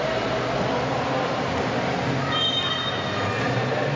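Steady din of a basketball game in a gymnasium hall: a continuous echoing wash of crowd and court noise over a low hum. About two and a half seconds in, a brief high whistle-like tone sounds for about a second.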